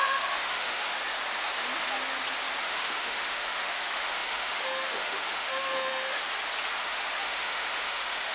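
Steady heavy rain falling on grass and ground, an even hiss. At the very start, a loud high-pitched call dies away within half a second.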